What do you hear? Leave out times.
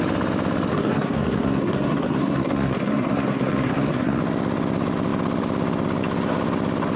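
Engine-driven rice thresher running, threshing rice stalks as they are fed in.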